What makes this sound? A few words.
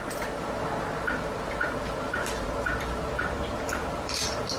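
pliers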